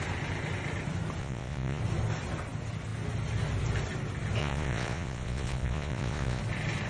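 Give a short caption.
Diesel engine of a large dump truck running steadily as the truck drives slowly forward, a continuous low rumble.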